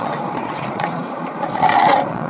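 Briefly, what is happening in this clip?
Sewer inspection camera's push cable being slowly drawn back on its reel.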